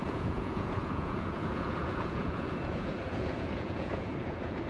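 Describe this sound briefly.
A train passing close by, led by a BNSF Dash 9 diesel locomotive.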